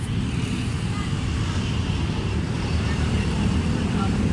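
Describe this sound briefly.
Steady low rumble of background road traffic.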